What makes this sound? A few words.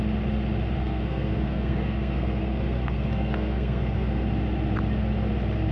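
mechanical hum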